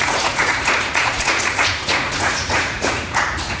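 Church congregation applauding: many hands clapping in a dense, even patter that thins out near the end.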